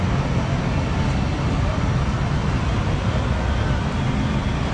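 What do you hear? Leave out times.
Steady background din of a large indoor theme-park hall, a mix of distant crowd voices and general noise with no distinct events.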